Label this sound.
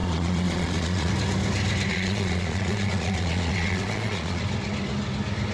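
diesel locomotive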